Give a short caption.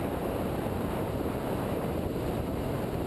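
Engine and wind-rushing noise of a 2004 Mini Cooper S at speed on a race track. Its engine is a supercharged 1.6-litre four-cylinder. The sound is heard through a hood-mounted camera, where wind on the microphone blurs it into a steady rumble with no clear shifts.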